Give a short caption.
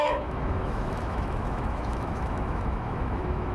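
California sea lion barking.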